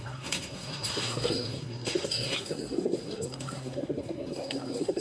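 Domestic pigeons cooing: a run of short, repeated low coos, with a few sharp clicks among them.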